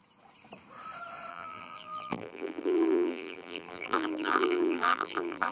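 Domestic poultry calling: repeated clucking calls, about two a second, starting about two seconds in. Before them, a steady whistle-like tone that cuts off sharply.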